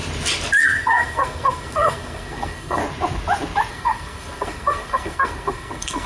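Two-week-old puppies whimpering: a run of short high squeaks and falling whines, the loudest about half a second in.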